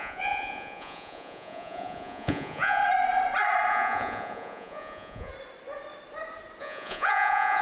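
A dog barking and yelping several times, some calls drawn out to about a second, with a sharp thump about two and a half seconds in.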